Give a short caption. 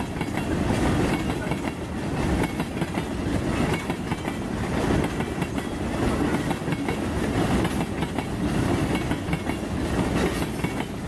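A freight train's boxcars and tank cars rolling past, a steady heavy rumble with the steel wheels clattering on the rails.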